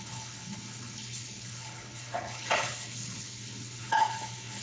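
Metal frying pan being washed and handled at a kitchen sink: two short washing noises about two and a half seconds in, then a sharp metal clank about four seconds in that rings briefly, over a steady low hum.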